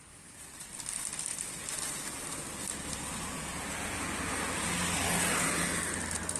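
A motor vehicle's engine approaching and passing, building over several seconds and loudest about five and a half seconds in, over faint rustling and clicks as chopped corn silage is scooped into a plastic sack.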